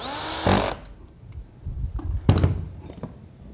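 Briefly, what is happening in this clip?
Cordless drill-driver driving a bolt back into an angle grinder's gear head.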